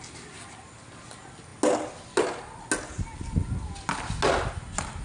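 A string of sharp clacks from a game of cricket on a concrete roof: a hard ball and a plastic bat striking the concrete and each other, about six in all. The first, about two seconds in, and one about four and a half seconds in are the loudest.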